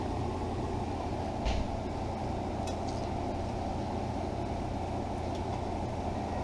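A metal spoon scraping and knocking in an aluminium pot while scooping the liquid off cooked bay scallops. There is one louder knock about one and a half seconds in and faint clinks a second later, over a steady low hum.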